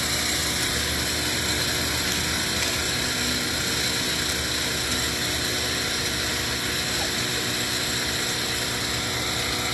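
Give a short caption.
Steady low droning hum with no bangs or bursts; no firework goes off.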